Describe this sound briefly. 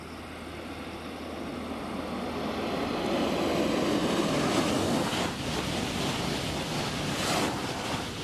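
TGV high-speed trains passing at speed.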